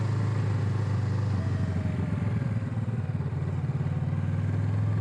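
Motorcycle engine running steadily at a low, even idle, with a faint falling whine about two seconds in.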